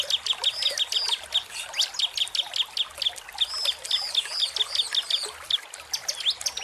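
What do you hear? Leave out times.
Bar-winged prinia (ciblek) singing non-stop.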